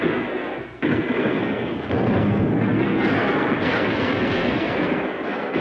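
Battle sound of artillery fire and explosions: a dense, continuous barrage of crackling blasts with no gaps between them, dipping briefly about a second in before picking up again.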